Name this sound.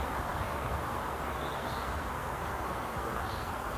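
bird calls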